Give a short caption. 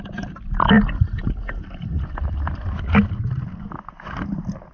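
Water sounds picked up by a spearfisher's camera as it moves underwater and at the surface: scattered muffled clicks and knocks with gurgling.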